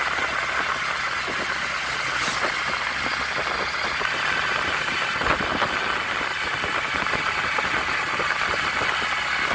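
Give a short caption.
Ride in a three-wheeler auto-rickshaw: its small engine runs steadily under road and wind noise, with frequent small knocks and rattles from the body over the road.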